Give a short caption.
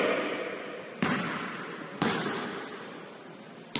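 Basketball bouncing on a gym floor.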